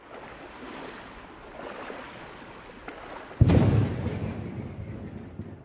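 Steady hissing noise, then about three and a half seconds in a sudden loud, deep crash that fades away over two seconds.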